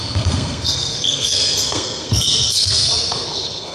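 A basketball dribbled on a hardwood gym floor, giving a few dull thumps, while sneakers squeal in high-pitched squeaks as players cut and stop.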